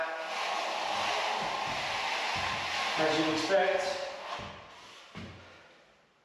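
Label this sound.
plastering trowel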